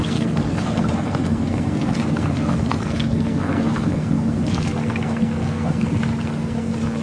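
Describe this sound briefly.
Steady low engine hum of a passing ship, a drone of a few constant pitches, with water washing along the hull and scattered faint ticks.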